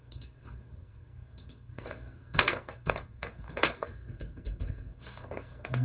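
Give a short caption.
Typing.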